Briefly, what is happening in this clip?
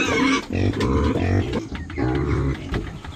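Domestic pigs grunting and squealing.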